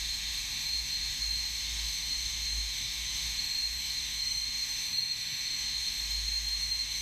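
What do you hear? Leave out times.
SEPECAT Jaguar's Rolls-Royce Turbomeca Adour turbofan engines running steadily at ground idle: a constant high turbine whine over a low rumble.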